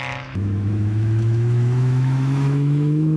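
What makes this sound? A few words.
car engine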